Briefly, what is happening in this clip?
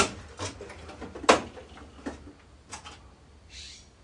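Handling noise from rummaging for an impact wrench.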